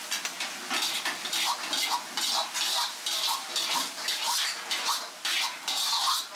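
Metal ladle scraping and clanking against an iron wok as fried rice is scooped out of it, a quick run of scrapes and knocks about three a second.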